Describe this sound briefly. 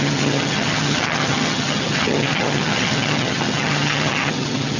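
A steady machine hum under a loud, uneven hissing that swells and fades.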